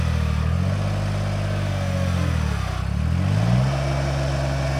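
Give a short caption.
John Deere 755 compact tractor's diesel engine running steadily.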